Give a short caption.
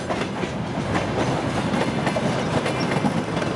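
Freight wagons of a passing train (container flatcars, a boxcar and gondolas) rolling by close up: a steady rumble with a continuous, rapid clatter of wheels on the rails.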